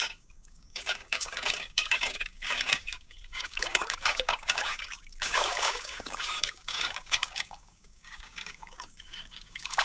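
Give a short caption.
Water splashing and sloshing in a shallow muddy pool as a stick is jabbed in and a mud crab thrashes at the surface.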